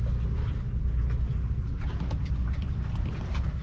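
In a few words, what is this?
drone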